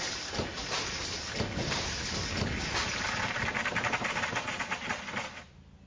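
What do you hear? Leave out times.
Car pulling away with loose metal parts and grit clattering out from beneath it onto the road.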